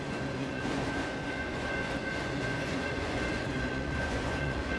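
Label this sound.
freight train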